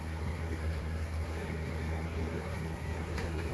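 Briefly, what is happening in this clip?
Steady low engine hum and rolling noise of a slow-moving vehicle, heard from on board.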